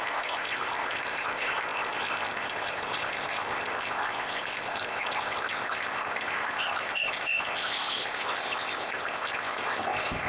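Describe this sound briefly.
Small garden-pond fountain jet splashing steadily back into the pond water.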